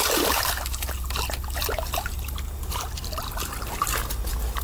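A hooked largemouth bass splashing and thrashing at the surface close to the bank, loudest in the first half second, followed by smaller irregular splashes and water dripping.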